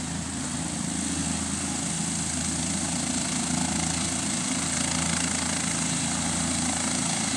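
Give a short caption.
Turbine helicopter running at takeoff power, a steady engine whine that grows gradually louder.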